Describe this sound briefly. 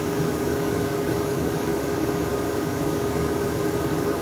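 Metal spatula stirring sliced bamboo shoots in a stainless-steel wok.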